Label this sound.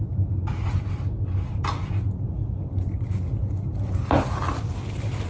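bowl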